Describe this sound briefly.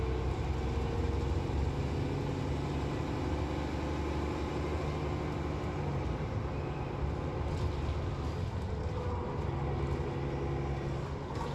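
Transbus Trident double-decker bus's diesel engine heard from inside the passenger saloon, pulling hard on the move, its note rising and dropping as it goes through the gears.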